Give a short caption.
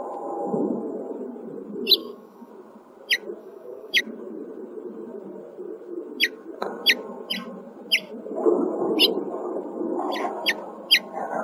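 House finch chirping: dozens of short, sharp chirps at irregular intervals over a low, steady background rumble.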